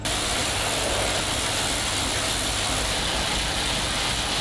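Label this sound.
bike trainer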